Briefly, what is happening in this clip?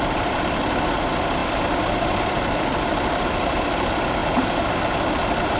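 2016 Cummins ISX15 15-litre inline-six diesel idling steadily, heard up close with the hood open.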